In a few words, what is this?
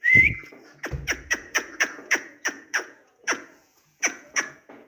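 parrot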